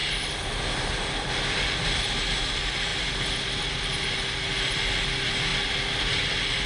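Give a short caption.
Sport motorcycle cruising at speed, heavy wind rush over the helmet-mounted camera nearly covering a faint engine drone that slowly rises in pitch.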